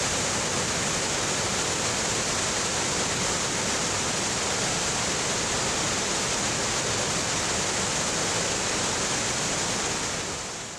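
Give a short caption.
Waterfall.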